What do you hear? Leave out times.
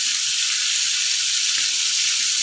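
A few faint knocks.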